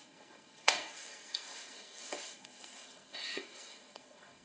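Milk being gulped straight from a plastic bottle: faint swallows and small handling sounds, with one sharper click about a second in.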